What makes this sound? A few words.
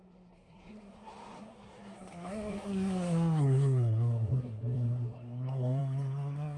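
rally car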